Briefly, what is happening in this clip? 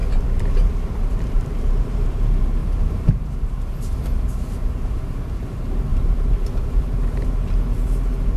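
Audi Q5 driving slowly over a dirt off-road track, heard from inside the cabin.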